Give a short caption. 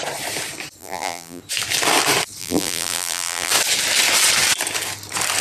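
Paper fast-food wrapping crinkling and rustling as a McDonald's burger is unwrapped and fries are pulled from a paper fries bag. It comes in several loud bursts.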